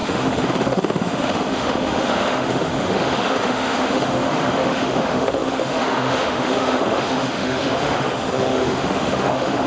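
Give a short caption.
Westland Sea King search-and-rescue helicopter running on the ground, its turbine engines and spinning main and tail rotors making a steady, loud noise.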